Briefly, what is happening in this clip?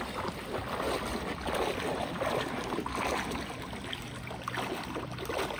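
Dog splashing about in shallow lake water: irregular sloshes and splashes with water lapping.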